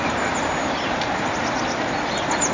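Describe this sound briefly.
Small birds calling outdoors: many short, high, falling chirps in quick clusters, over a steady hiss of background noise.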